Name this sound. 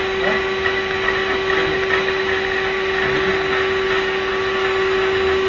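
vacuum cleaner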